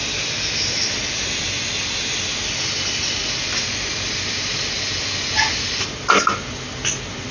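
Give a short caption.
Steady machine hiss.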